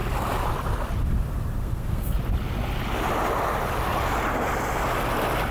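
Small waves washing up onto a sandy beach. One wash swells about two and a half seconds in and eases off near the end, with a low rumble of wind on the microphone underneath.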